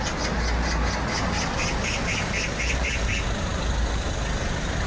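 Street noise with a steady low rumble. Over it, for about the first three seconds, comes a rapid, even run of short, harsh, high-pitched pips, about four a second, that then stops.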